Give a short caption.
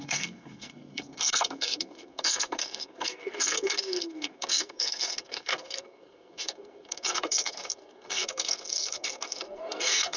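Irregular clicks, taps and knocks of hands working on a melamine cabinet box: plastic leveler legs being fitted to its bottom panel and screws being handled.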